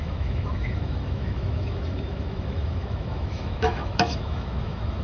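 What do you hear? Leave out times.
Fish cooking in sauce in a foil tray on a portable gas stove.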